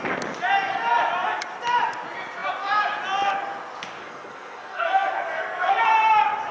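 Shouted voices during a soccer game, calling out in several separate bursts but too distant to make out, with a few short sharp knocks in between.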